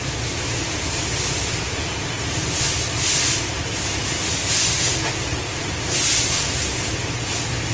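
Steady low hum and even rushing noise of a kitchen range hood fan running over a lit gas burner, with brief hissy swells about three, four and a half and six seconds in.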